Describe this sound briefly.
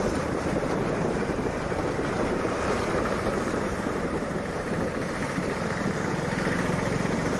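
Motorcycle engine running steadily at road speed, heard from the rider's seat while riding.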